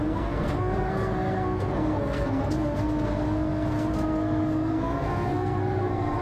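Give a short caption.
BMW M3 rally car's engine at hard throttle, heard inside the cabin. The pitch climbs through each gear and drops back at every upshift.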